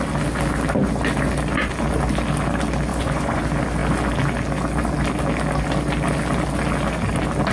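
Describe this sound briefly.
Spicy ramen with soft tofu bubbling steadily in a wide pan on a portable gas burner, with a few sharp clicks of chopsticks and spoons on the dishes.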